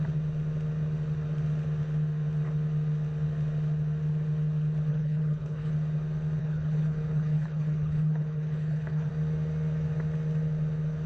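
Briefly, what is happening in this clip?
Flying inflatable boat's pusher engine and propeller running steadily in cruise flight, one constant drone.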